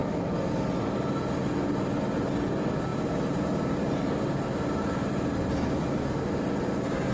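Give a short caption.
Heavy lathe running, spinning a large steel drum workpiece: a steady mechanical drone and hum from the drive.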